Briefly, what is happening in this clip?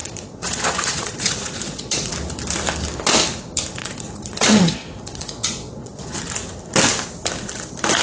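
Plastic air-cushion wrap crinkling and crackling as it is cut open with a utility knife and pulled apart by hand.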